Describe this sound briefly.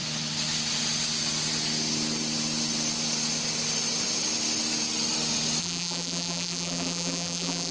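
Cabin noise of a Piper Seminole in cruise: its two four-cylinder piston engines and propellers drone steadily over a rush of airflow.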